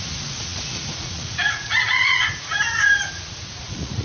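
A rooster crowing once, starting about one and a half seconds in and lasting just under two seconds, with a short break partway through.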